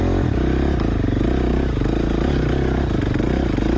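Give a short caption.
KTM SX-F 350 four-stroke motocross bike engine revving up and down under load on a hill climb.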